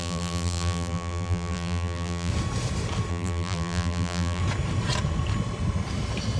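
Steady low rumble of a car cabin with the engine running, with a faint steady high tone and a few faint clicks.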